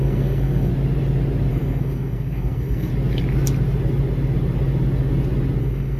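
A steady low hum with a rumble beneath it, and one faint short click about three and a half seconds in.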